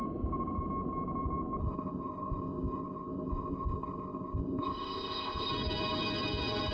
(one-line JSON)
{"title": "boxberg, transnaturale, installation, klangplateau - boxberg o/l, installation klangtableau recording 02", "date": "2009-11-26 20:48:00", "description": "long recording of the sound lab work during the transnaturale 2009 - here: water ambience based on local field recordings", "latitude": "51.40", "longitude": "14.57", "altitude": "133", "timezone": "Europe/Berlin"}